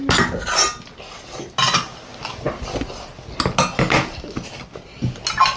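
Metal spoons clinking and scraping against stainless steel bowls and a steel pot as people eat, in irregular sharp clicks: a few early on, a cluster about three and a half seconds in, and a quick run of them near the end.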